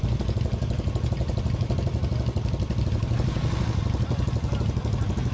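Motorcycle engine running steadily with a fast, even pulse while the bike strains against a rope held by a man.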